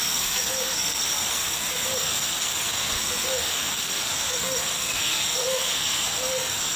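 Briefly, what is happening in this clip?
Tropical forest ambience: a steady chorus of insects with a continuous high whine.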